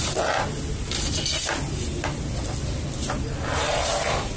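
Soft rubbing and swishing, with a few light clicks, as a painted CD and a thin paintbrush are handled.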